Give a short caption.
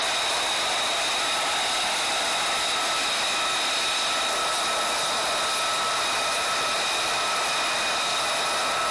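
Jet engine idling on the ground: a constant high-pitched turbine whine with several steady tones over a rushing hiss.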